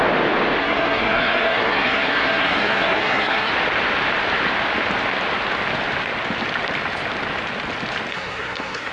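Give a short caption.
Rock blast in a road cut.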